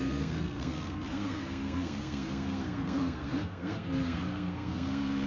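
Motocross bike engines revving hard, the pitch rising and falling again and again as riders spin their rear wheels in deep mud, with bikes being pushed through the bog.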